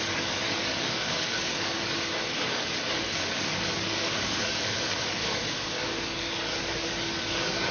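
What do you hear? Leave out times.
Refractory gunning: compressed air blowing the dry refractory mix through the hose and out of the nozzle onto the wall, a steady loud hiss with a steady machine hum underneath.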